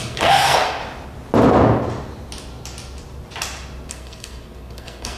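Handling of a pond aerator's intake screen sections and their stainless steel bolts and nuts: two loud knocking, scraping clatters about half a second and a second in, then lighter clicks and knocks.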